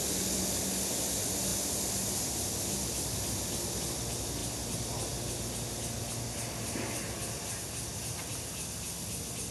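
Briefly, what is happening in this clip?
Steady outdoor ambience.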